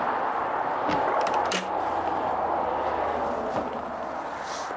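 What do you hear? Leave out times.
A steady rushing noise that slowly fades.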